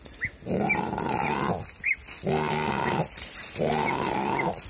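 Great curassow calling: a run of low, pitched, growl-like calls, each about a second long and repeated roughly every second and a half, with short high peeps between them.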